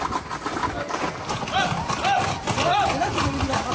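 Hooves of a group of Camargue horses clattering on the paved road as they run. About two seconds in, several short high-pitched shouts from people ring out in quick succession over the hoofbeats.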